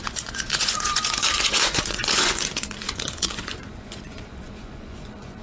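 Foil trading-card pack wrapper being torn open and crinkled by hand, a dense crackling for about four seconds that then dies down to a few faint ticks.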